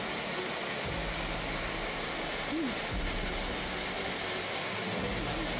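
Steady rush of water in a mountain stream, an even hiss with no rhythm, with a few soft low thumps.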